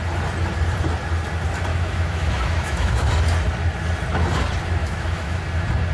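Hitachi ZX490 demolition excavator's diesel engine running with a steady low drone under hydraulic load while its crusher jaws work a concrete wall, with scattered cracks and crunches of breaking concrete and falling rubble, heaviest around three to five seconds in.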